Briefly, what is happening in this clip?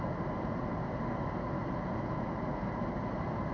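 Steady cabin noise inside a Boeing 767-400ER airliner: a constant rumble of engine and airflow noise with a steady high whine running through it.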